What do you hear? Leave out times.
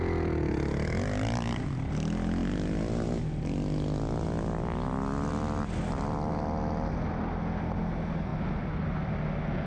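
CFMOTO CFORCE 625S ATV engine running steadily under way on a dirt track.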